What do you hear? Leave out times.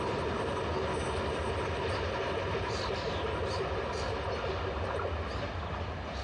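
Freight train of covered hopper wagons rolling past on the rails, with wheels clicking and a few brief high squeals.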